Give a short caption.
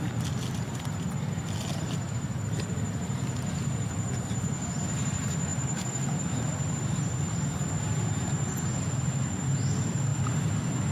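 Outdoor woodland ambience: an insect holds one steady, high-pitched, unbroken note over a low steady rumble, with a few faint clicks and short rising chirps.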